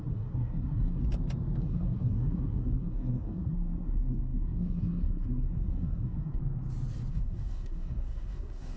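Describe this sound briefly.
2022 Kia Cerato's petrol engine and tyre noise heard from inside the cabin as the car pulls away and gathers speed.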